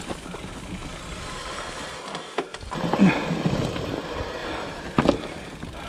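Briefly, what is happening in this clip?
Specialized Turbo Levo electric mountain bike riding down a dirt forest trail: a steady rumble of tyres on the ground, broken by several sharp knocks and rattles from the bike hitting bumps and roots.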